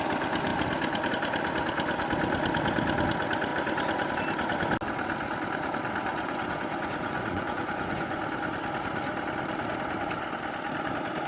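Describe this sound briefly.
Kubota RT120 walking tractor's single-cylinder diesel engine running steadily as it drives its cage wheels through paddy mud, with a diesel knock.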